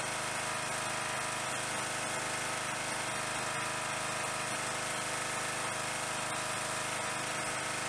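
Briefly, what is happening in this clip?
Pressure washer running steadily, a motor drone under the hiss of its spray as the wand washes down a truck's body.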